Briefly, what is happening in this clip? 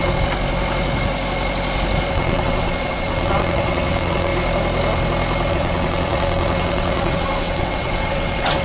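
JCB 3DX backhoe loader's diesel engine idling steadily.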